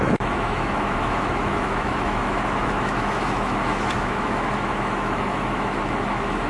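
Steady rumble and hiss of idling emergency-vehicle engines with a constant low hum, briefly cut off just after the start.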